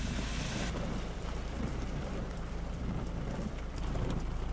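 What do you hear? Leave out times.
Car traffic on a rain-flooded road.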